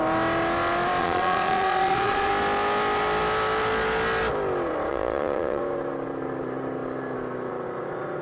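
Ford 351 Cleveland V8 at full throttle through a dual 3-inch exhaust with Magnaflow mufflers, a naturally aspirated exhaust howl. Just after the start the note breaks and drops at a gear change, then it climbs steadily for about four and a half seconds. Then the throttle closes and the note drops and falls away slowly, quieter.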